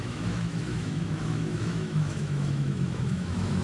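Small 70cc four-stroke dirt bike engine (Baja Dirt Runner) running under the rider on a dirt track, its pitch rising and falling as the throttle is worked.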